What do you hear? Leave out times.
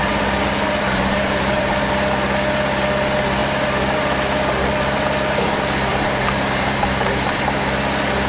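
Heavy earthmoving machine's diesel engine running steadily.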